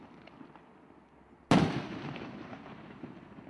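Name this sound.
fireworks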